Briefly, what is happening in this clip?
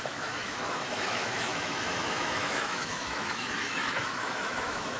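Vacuum cleaner running steadily with a high motor whine, its nozzle being worked over a cat's fur.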